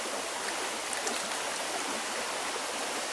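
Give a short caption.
Steady rush of a shallow, rippling trout stream flowing over rocks.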